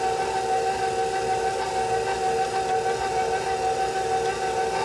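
Stand mixer motor running steadily with a high whine, its dough hook turning through flour and liquid at the start of kneading.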